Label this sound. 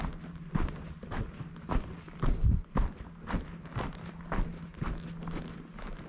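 footsteps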